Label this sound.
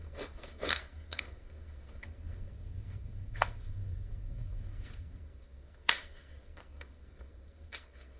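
footsteps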